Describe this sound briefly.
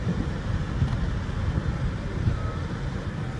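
Inside a car's cabin while it drives slowly over a snow-covered street: a steady low rumble from the engine and tyres.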